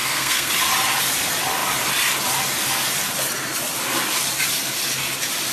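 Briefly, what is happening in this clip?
Low-pressure water spray hissing steadily as it rinses an engine bay, the water pattering on the engine cover and parts, with a few small clicks and knocks.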